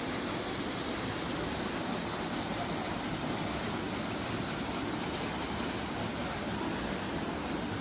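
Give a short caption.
River water rushing and churning between rocks near the top of a waterfall, a steady even rush.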